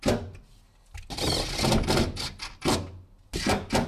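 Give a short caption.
Cordless drill driving 10 mm bolts into the amplifier bracket in several short bursts.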